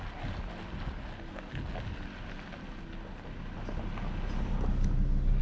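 Car engine and tyre noise heard from inside the cabin as the car rolls slowly over a dirt car park, with a low rumble that grows louder over the last couple of seconds.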